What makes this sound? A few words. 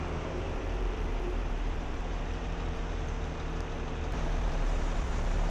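diesel train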